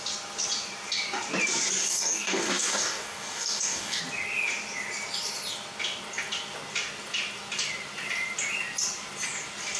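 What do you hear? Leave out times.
Wet squishing, splatting and dripping as soft, soaked chili peppers are squeezed and handled over a metal pot and colander.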